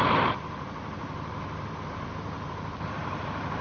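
Lorry engine running, cutting off abruptly about half a second in and leaving steady, quieter background noise.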